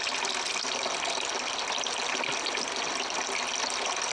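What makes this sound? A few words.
water tap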